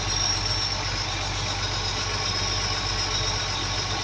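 Caterpillar 966H wheel loader's diesel engine idling steadily, heard from inside the cab, while the lift arms are lowered for a linkage calibration.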